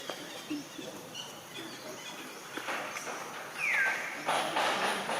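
Outdoor natural ambience with a few soft rustles and clicks and a single short call that falls in pitch about four seconds in.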